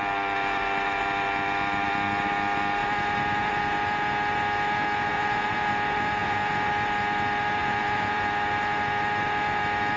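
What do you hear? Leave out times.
Sport motorcycle's engine held at high revs near top speed, around 280–300 km/h: a steady high-pitched whine that climbs slightly in pitch, with wind rushing over the bike.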